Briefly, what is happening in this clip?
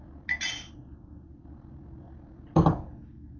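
A can of refried beans being opened and handled.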